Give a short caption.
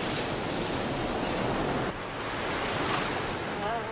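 Ocean surf breaking and washing up a beach.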